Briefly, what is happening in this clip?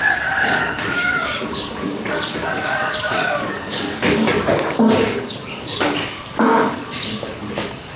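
Roosters crowing and chickens clucking, several calls spread through.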